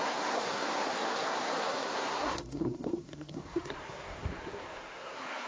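Shallow stream water rushing and splashing over stones. Just before halfway it briefly gives way to a few dull low thumps, then the rushing resumes.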